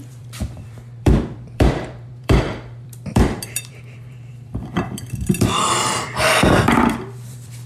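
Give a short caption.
Small metal mallet striking a chocolate breakable heart on a plate.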